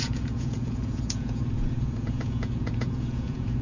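A steady low hum with a few faint light clicks and rustles of trading cards being handled in gloved hands.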